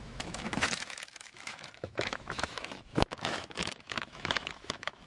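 Irregular crinkling and rustling with small clicks as hands rummage for and handle small parts, with one sharper knock about three seconds in.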